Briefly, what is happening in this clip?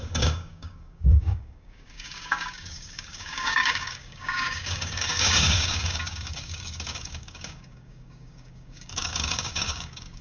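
A couple of knocks.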